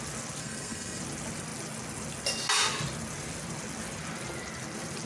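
Tomato and chana dal gravy simmering in a kadai with a steady, faint sizzle as it is stirred with a spatula; one sharp clank of the spatula or lid on the pan about halfway through.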